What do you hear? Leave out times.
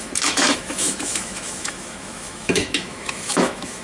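Parts of a Makita DDF456 cordless drill being handled: the plastic housing halves, switch and wiring click, tap and clatter against each other and the wooden tabletop in irregular knocks.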